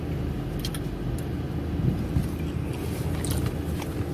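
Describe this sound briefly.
Steady low hum of an idling car, with scattered light clicks and crackles throughout.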